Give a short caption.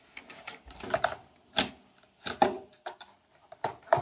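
Irregular clicks and clacks as a die-cast Hot Wheels toy car is set down and pushed onto the plastic ramp of a Shark Escape playset, metal and plastic knocking on plastic.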